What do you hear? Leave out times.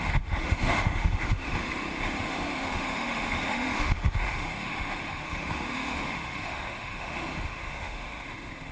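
Dirt bike engine heard from on board, revving up and down over and over as it is ridden along a rough woods trail, with a sharp knock now and then.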